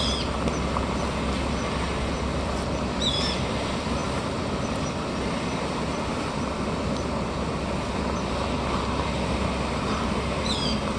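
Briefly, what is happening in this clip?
Steady hiss of a canister gas stove burner heating a pot of rice noodles as they are stirred.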